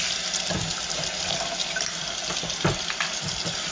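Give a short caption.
Kitchen faucet running into a stainless steel sink while hands are washed under it, with a few short knocks against the sink.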